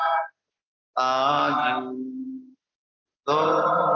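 A man's voice chanting Buddhist devotional phrases in long, held tones, three phrases with abrupt silences between them, the sound clipped on and off by the video call's audio.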